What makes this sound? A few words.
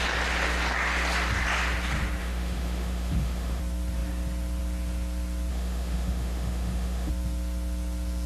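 applause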